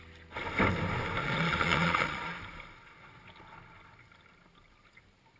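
Water rushing and splashing along the hull of a sea kayak under way: a sudden loud swish about half a second in that fades over the next two seconds, then faint water lapping.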